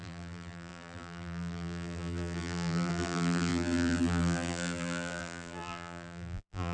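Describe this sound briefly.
A motor vehicle engine running.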